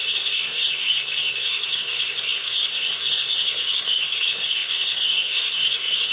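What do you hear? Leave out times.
A drill bit in a Logan lathe's tailstock chuck squealing as it cuts into a spinning cast iron blank.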